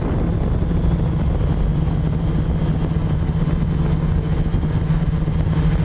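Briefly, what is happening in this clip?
Blade Chroma quadcopter's motors and propellers humming steadily, the pitch wavering slightly now and then as it holds position.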